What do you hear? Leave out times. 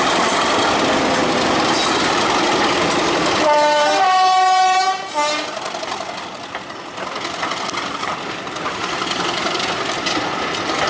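British Rail Class 37 diesel locomotive's English Electric V12 engine running under power as it hauls its coaches away.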